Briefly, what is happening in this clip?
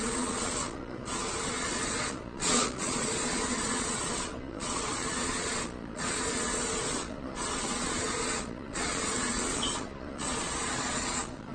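Roland Hi-Fi Jet wide-format eco-solvent inkjet printer printing.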